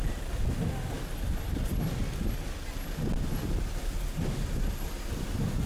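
Volkswagen fire truck's diesel engine running in a low, uneven rumble as the truck rolls slowly past.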